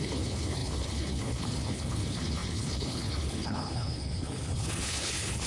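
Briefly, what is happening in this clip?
Soup simmering in a small pot on a gas camping stove: a steady hiss with fine bubbling.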